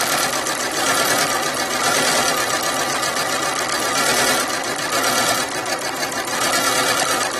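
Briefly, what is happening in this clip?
Bernina 590 sewing machine stitching free-motion embroidery with metallic gold thread, run at a moderate, not-too-fast speed.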